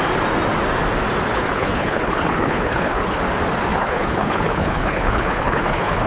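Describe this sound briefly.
Steady outdoor background rush, an even constant noise with no distinct events, of the kind made by distant road traffic.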